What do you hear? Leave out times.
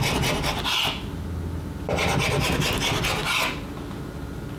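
A kitchen knife sawing through rolled matcha dough on a wooden cutting board, four cuts in turn.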